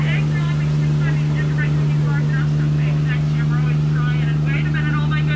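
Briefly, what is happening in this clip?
Jungle Cruise tour boat's motor running with a loud, steady low hum, with busy, quick higher chirping sounds over it.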